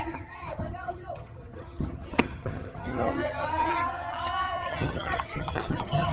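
A single sharp pop of a baseball pitch caught in the catcher's mitt, about two and a half seconds in, with spectators' voices calling out around it.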